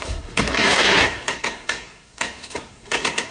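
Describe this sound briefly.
Wooden floor trapdoor with a metal latch being worked and lifted: a run of clicks and knocks.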